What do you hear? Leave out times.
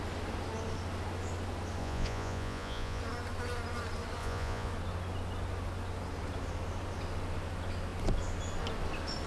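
Insects buzzing steadily, with a continuous low hum.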